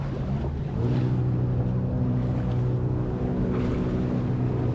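Jet ski engine running steadily, growing louder about a second in and dropping in pitch near the end as the throttle eases off, with wind and water noise behind it.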